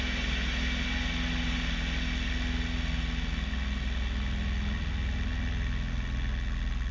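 Bellanca Decathlon 8KCAB's 150 hp Lycoming four-cylinder engine and constant-speed propeller running steadily at climb power during a power-on stall, with air rushing past the microphone.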